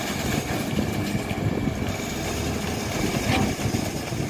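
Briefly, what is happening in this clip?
Diesel engines of a truck-mounted concrete pump and a readymix mixer truck running steadily while pumping concrete.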